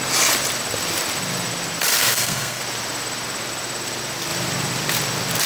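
Leopard cat hissing from the undergrowth in three short, sharp bursts, the middle one loudest, over a faint low hum. It is a threat display from an animal hidden in the bushes.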